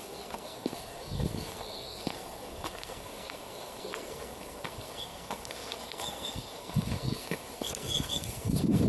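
Small birds chirping now and then, short high calls with a quick run of them near the end. Scattered light clicks run through, and near the end come louder, low crunching footsteps.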